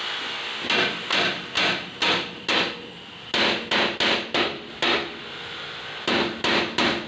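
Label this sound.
hammer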